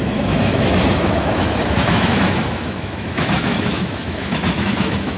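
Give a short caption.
Diesel-hauled CN freight train passing close by.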